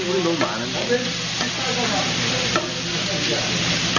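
Fried rice with bean sprouts and seaweed sizzling on a large dakgalbi griddle while a flat metal spatula stirs and chops it, with a steady frying hiss and a sharp clack of the spatula on the pan every second or so.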